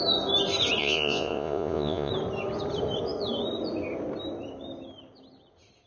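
Small birds chirping and twittering in quick, varied calls over a soft, steady lower background, fading out about four and a half seconds in.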